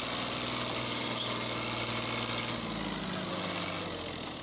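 Ghazi tractor's diesel engine running under load as it pulls a trolley heavily loaded with sugarcane. Its pitch drops and it gets quieter about three seconds in.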